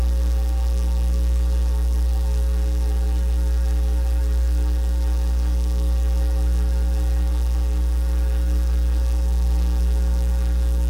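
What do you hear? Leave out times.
Steady low electrical mains hum with a faint hiss, and no other sound.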